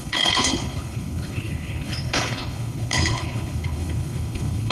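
Peanuts dropped by hand into a nonstick frying pan, landing as faint clicks in four small bursts a second or so apart.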